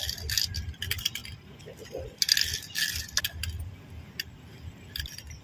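Plastic bag crinkling and rustling in irregular bursts of crackly clicks as chicken intestines are handled in it.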